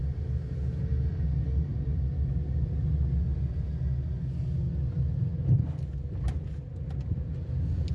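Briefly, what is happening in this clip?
Car engine and tyre rumble heard from inside the cabin while driving, a steady low rumble with the engine note slowly rising and falling as the car slows and picks up speed.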